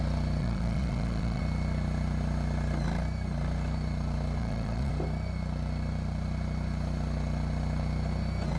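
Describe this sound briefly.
Honda GX690 22 hp gas V-twin engine of a STAG TL322 mini tracked loader running steadily under the operator's control, its note sagging briefly a few times as the machine is loaded. A thin high whine sits above the engine throughout, with a few light clanks.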